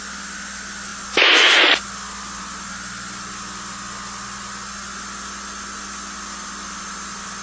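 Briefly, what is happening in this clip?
Steady radio-channel hiss and hum with a faint wavering whistle.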